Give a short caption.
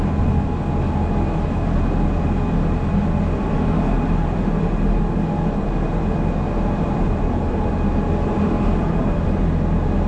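Gornergrat Railway's electric rack (cogwheel) train running downhill.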